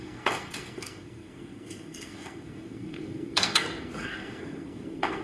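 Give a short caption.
Hand tools and metal parts clinking and knocking at a car's front suspension during a coilover install: a handful of sharp metallic clanks.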